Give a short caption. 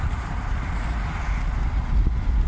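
Car driving fast, with steady low road and wind rumble buffeting the phone microphone.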